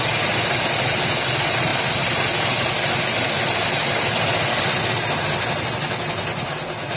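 Hand-cranked cotton candy machine spinning at speed: a loud, steady mechanical whirring and rattling from its crank gearing and spinner head while it throws out sugar floss.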